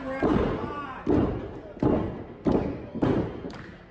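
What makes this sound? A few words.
wrestling ring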